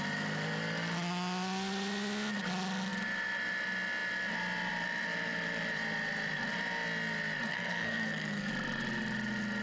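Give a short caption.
Sport motorcycle engine at racing speed, recorded on the bike. The engine note drops and climbs again several times as the bike slows for corners and accelerates out, over a steady rush of wind noise.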